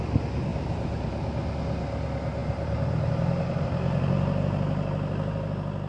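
A backhoe loader's diesel engine running steadily, coming in about two and a half seconds in and fading out at the end. Before it there is a steady noisy background.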